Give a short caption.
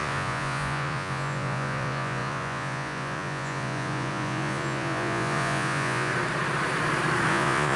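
Low rumble of approaching diesel-electric locomotives, a DSB ME leading NSB Di4 654, heard before they come into view: a steady low hum under a rushing noise.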